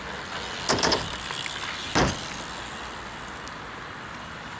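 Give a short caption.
BMX bike riding on a concrete skatepark: a steady rushing of tyres rolling.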